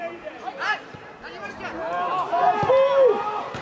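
Pitch-side spectators' voices talking and calling out over one another, with a louder held shout about three seconds in.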